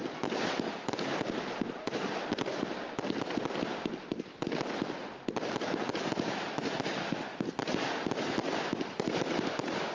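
Fireworks going off in a dense, unbroken barrage: many sharp bangs and pops, several a second, over a constant hiss.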